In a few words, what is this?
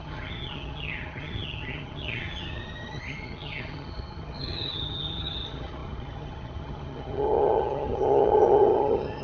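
howler monkey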